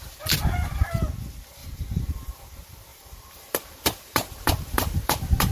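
A chicken gives one short cluck about half a second in. From a little past the middle there is a run of about eight sharp clicks or taps, evenly spaced at about three a second.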